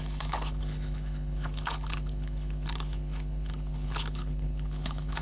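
Sheet of clear acrylic stamps being handled and peeled from its plastic backing: scattered light clicks and crinkles, the sharpest about two seconds in, over a steady low electrical hum.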